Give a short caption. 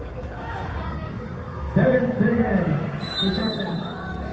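Loud nearby voices talking and calling out at a basketball game.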